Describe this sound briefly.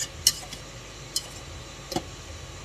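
A metal utensil clicking and scraping against the stainless steel inner pot of an electric pressure cooker as cooked rice is fluffed and stirred.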